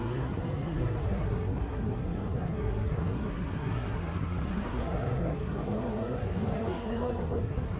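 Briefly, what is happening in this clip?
A man singing as he rides a motorcycle.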